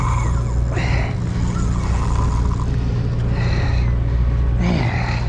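Steady low drone of the fishing boat's engine running, with short, sharper noises breaking in every second or two.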